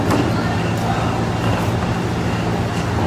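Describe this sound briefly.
Boxing gloves landing punches, with feet shuffling on the ring canvas, as scattered irregular smacks over a steady low hum.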